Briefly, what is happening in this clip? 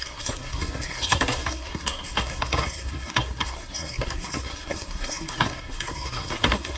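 Hooves of a driven two-horse team clip-clopping, with many irregular knocks and rattles over a steady low rumble.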